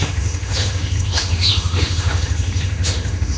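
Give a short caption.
Small birds chirping repeatedly in quick short notes, over a steady low rumble.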